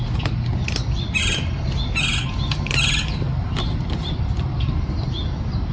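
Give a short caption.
Small birds chirping in short, repeated high notes.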